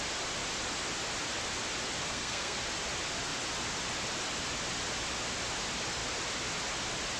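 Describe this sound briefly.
Loud, steady static hiss from an analog FPV video receiver's audio channel, recorded by the goggles' DVR with no sound fed from the camera.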